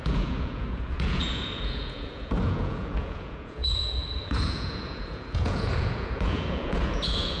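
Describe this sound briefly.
Basketball bouncing on a sports-hall floor during play, the bounces sharp and echoing in the large gym.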